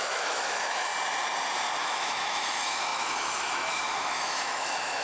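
Scale radio-controlled Bell 47G-3B-1 model helicopter flying, its rotor and drive giving a steady whooshing whine that grows slightly quieter near the end.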